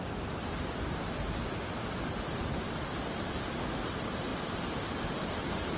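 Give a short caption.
Waterfall pouring over stepped rock ledges into a pool: a steady, unbroken rush of falling water.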